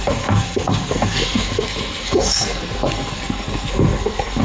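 Wooden spatula stirring minced meat frying in a nonstick pan: irregular light scrapes and knocks against the pan, several a second.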